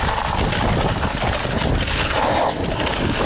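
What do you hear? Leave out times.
Mountain bike rolling fast down a rocky dirt trail: tyres crunching and rattling over gravel and stones, with wind buffeting the microphone.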